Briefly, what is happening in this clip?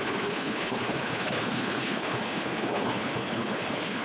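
2 kW CNC laser cutter cutting 3 mm mild steel: a steady hiss from the cutting head's gas jet and the cut, with a few faint ticks.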